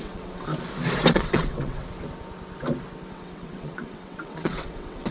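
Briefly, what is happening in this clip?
Plastic tackle boxes and gear being rummaged in a boat's deck storage compartment: a scattered series of light clicks and knocks, over a faint steady low hum.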